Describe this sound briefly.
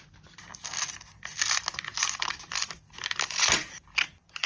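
Paper colouring-book pages being handled and flipped: soft rustles and ticks.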